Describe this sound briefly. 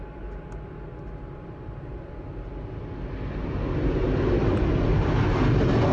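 Airbus A330 airliner's twin jet engines passing close.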